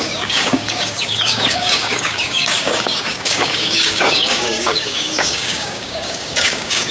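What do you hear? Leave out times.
Birds chirping and calling in many short, quick notes, with scattered brief clicks.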